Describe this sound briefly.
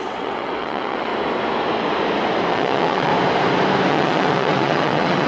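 Tohoku Shinkansen high-speed train passing at speed along a concrete viaduct.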